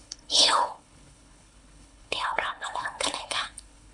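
A woman whispering close to the microphone: one short breathy phrase about half a second in, then a longer run of whispered words in the second half.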